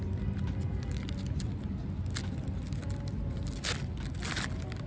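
Plastic snack bag of Goldfish crackers being pulled open: a few sharp crinkles, then a longer tear about four and a half seconds in, over a steady low background rumble.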